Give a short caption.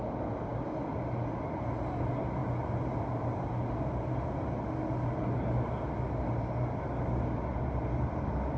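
Singapore MRT Circle Line train running through a tunnel, heard from inside the car.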